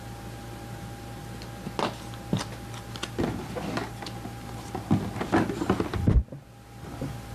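Clicks, taps and rustling of objects being handled, with the sharpest knock just after six seconds in; a faint steady hum underneath.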